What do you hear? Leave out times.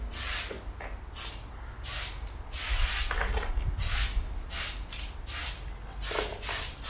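Aerosol spray paint can hissing in many short bursts.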